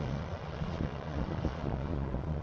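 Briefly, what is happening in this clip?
Airbus A319 airliner's jet engines running steadily: a continuous rumble and hiss with a faint high whine.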